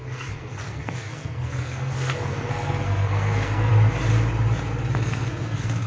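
Hands rubbing coarse semolina with melted butter and oil in a bowl, a gritty rustle of grains being worked until the mix turns sandy. Under it runs a low engine-like hum that grows louder in the middle and then eases off.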